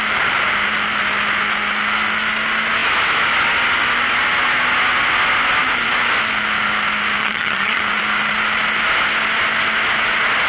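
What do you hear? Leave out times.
VW Golf Mk1 race car's four-cylinder engine at race pace, heard from inside the stripped cabin, its note climbing and falling back several times under a loud steady rush of wind and road noise.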